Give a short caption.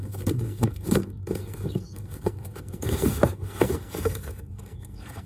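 Cardboard packaging and plastic parts being handled.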